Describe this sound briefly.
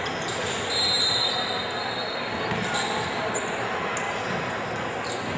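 Game sounds of an indoor basketball game.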